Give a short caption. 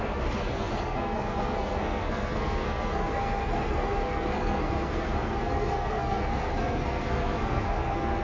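Vintage Victorian Railways diesel-electric locomotives X31 and T378, coupled together, running steadily as they haul a heritage passenger train away. A constant engine note carries a thin steady whine above it.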